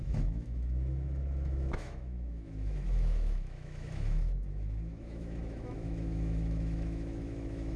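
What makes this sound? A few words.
car engine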